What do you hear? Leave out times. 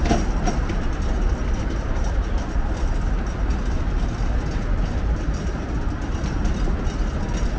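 City street ambience: a steady low traffic rumble with faint voices in the background.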